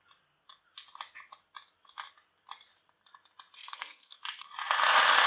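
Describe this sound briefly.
Mustard seeds crackling and popping in hot oil.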